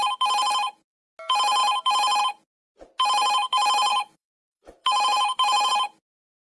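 Telephone ringing in a double-ring pattern: four ring-rings at an even pace, then it stops.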